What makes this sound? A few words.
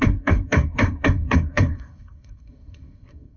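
pin punch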